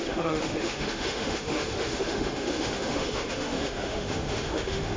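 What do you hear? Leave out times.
A train running at speed, heard from aboard: steady running noise of wheels on rails and carriage, even in level throughout.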